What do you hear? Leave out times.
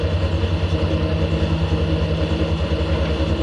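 Harrison lathe running steadily with its chuck spinning.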